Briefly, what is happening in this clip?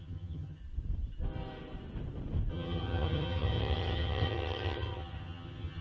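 Diesel freight locomotive air horn sounding several chord blasts for a grade crossing: a long blast, a short one and another long one.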